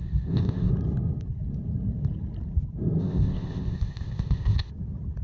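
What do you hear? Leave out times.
Underwater sound picked up by a submerged camera: low rumbling water noise with scattered sharp clicks and pops.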